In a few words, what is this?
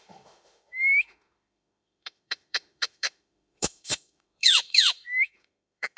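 parakeet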